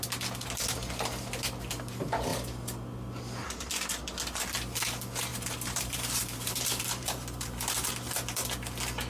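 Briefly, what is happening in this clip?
Scattered light clicks, taps and rustling of makeup brushes and their packaging being handled, over a steady low hum.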